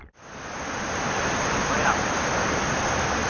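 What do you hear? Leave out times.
Waterfall rushing steadily into a rocky plunge pool, with close splashing water.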